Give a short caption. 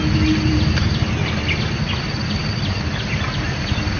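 Insects chirping steadily in a high, even pulse over a low outdoor hum, with scattered light clicks of snail shells being handled.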